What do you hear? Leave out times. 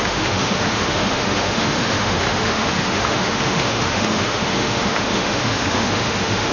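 Gentle rain falling steadily: an even, unbroken hiss of many small drops, with no thunder or breaks.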